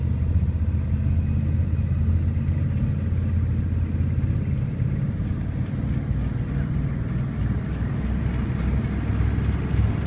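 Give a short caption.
Outboard motor of a small flat-bottomed boat running steadily under way through floodwater, heard from aboard the boat.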